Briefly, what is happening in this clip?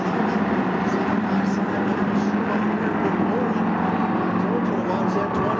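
A pack of Bomber-class stock cars racing together, their engines running loud and steady.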